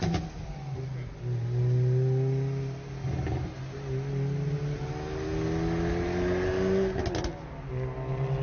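Car engine accelerating hard, heard from inside the cabin. Its pitch climbs steadily and breaks off sharply at gear changes three times, then gives a fast pulsing sound near the end.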